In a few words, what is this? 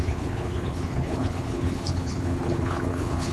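engine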